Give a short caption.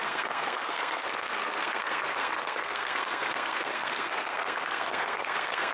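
Audience applauding: a large crowd clapping steadily and densely.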